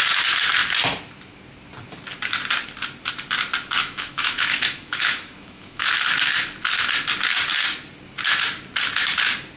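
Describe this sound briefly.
Plastic 3x3 speedcube being turned fast in a speedsolve: rapid clicking and clacking of the layers in bursts of turns, with short pauses between them.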